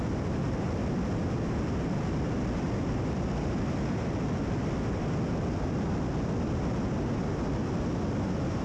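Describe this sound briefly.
75-ton-class kerosene and liquid-oxygen rocket engine firing on a static test stand: a steady, loud roar that holds the same level throughout.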